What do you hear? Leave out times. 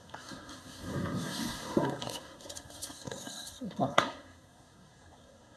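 Light handling noises on a workbench: scattered knocks and rustles as a clamp meter is picked up and moved away.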